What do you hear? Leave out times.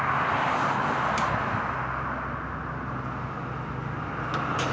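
Road traffic passing.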